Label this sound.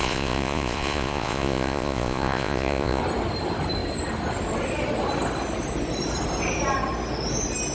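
subway train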